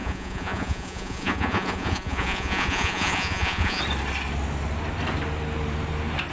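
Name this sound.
excavator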